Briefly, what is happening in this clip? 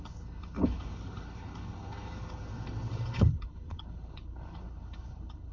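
Power window motor of a car door working the glass, with clicks from the switches and a few heavy thumps.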